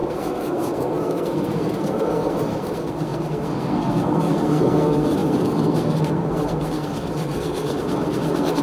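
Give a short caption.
A paintbrush rubbing and scrubbing paint onto a canvas, in strokes that swell and fade.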